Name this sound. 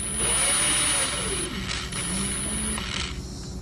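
impact wrench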